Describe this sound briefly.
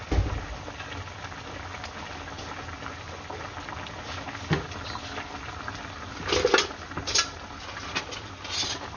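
Chicken soup broth simmering in a wide pan on a gas burner, a steady bubbling.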